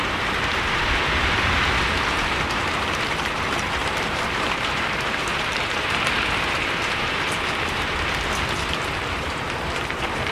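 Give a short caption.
Steady rain falling.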